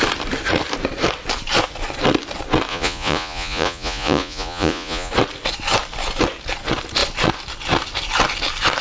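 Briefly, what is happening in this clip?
Close-miked crunching and chewing of shaved ice and frozen ice chunks, a dense, continuous run of crisp cracks from biting down on ice.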